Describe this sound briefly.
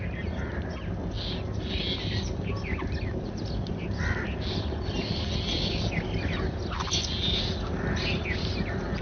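A flock of house crows cawing and red-vented bulbuls chirping as they feed together, with many short overlapping calls.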